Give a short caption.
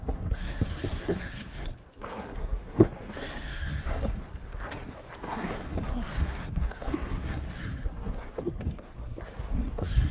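Wind buffeting the microphone and waves slapping against a jetski's hull out at sea.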